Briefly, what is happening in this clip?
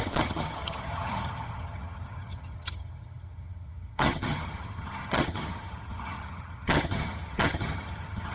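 Pistol firing: a quick string of five shots as cover fire.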